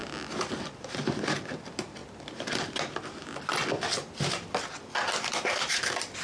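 Thin metal cutting dies being put away in a clear plastic storage pocket: irregular light clicks and taps with short plastic rustles, in scattered clusters.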